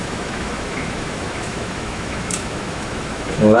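Steady background hiss of room tone with one faint short click about two and a half seconds in; a man's voice begins near the end.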